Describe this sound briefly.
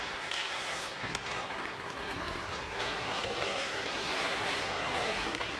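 Ice hockey play: a steady scrape of skates on the ice.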